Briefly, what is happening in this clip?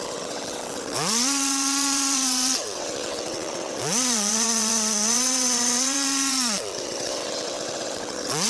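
Two-stroke chainsaw cutting into a hardwood trunk at the stump.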